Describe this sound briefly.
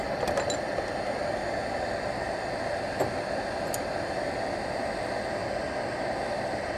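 Quick 861DW hot air rework station blowing steadily while it melts the solder under a surface-mount chip.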